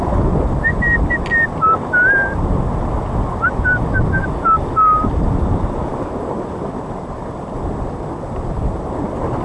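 Wind buffeting the microphone over choppy sea, with surf washing against the rocks. About half a second in comes a string of about a dozen short, clear whistled notes, lasting about four seconds.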